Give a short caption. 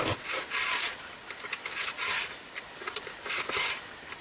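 Dial of a 1960 Western Electric rotary desk telephone being pulled round and spinning back again and again as a number is dialled.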